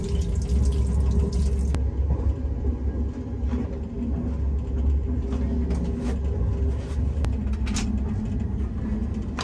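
Water running from a pedal-operated tap into a stainless-steel sink, cutting off suddenly about one and a half seconds in, over the steady low rumble of a KTX high-speed train in motion. A few short clicks follow later.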